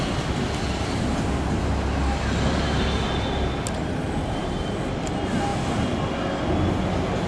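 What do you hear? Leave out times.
Steady distant rumble of a wide-body jet airliner's engines as it moves slowly on the airfield.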